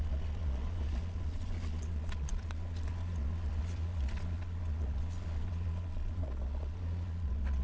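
Outboard motor on a small inflatable boat running at a steady speed, with a few light clicks about two seconds in.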